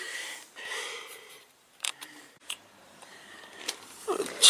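Handling noise from a handheld camera being moved: soft rustling, a few light clicks, then a louder rustle near the end.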